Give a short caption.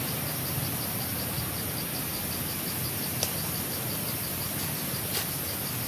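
Forest insects: a steady high-pitched drone.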